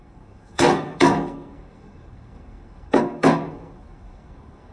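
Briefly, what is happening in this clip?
Sledgehammer striking the top of an upright pole set in a metal ground socket.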